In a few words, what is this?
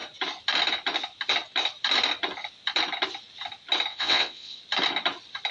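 spatula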